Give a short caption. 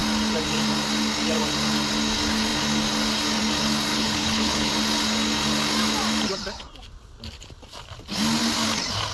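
Pressure washer running with a patio-cleaner attachment, spraying water onto paving slabs. The pump hums steadily over the hiss of the spray and cuts out and restarts as the trigger is let go and squeezed.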